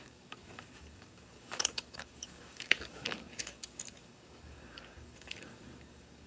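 Small metallic clicks and clinks of an antique push drill's metal parts as the drill is unscrewed and pulled apart by hand, coming in a few quick clusters about two to four seconds in.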